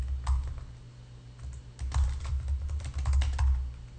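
Typing on a computer keyboard: irregular keystrokes, each with a dull thump. The keys slow for about a second near the start, then come in a quick run.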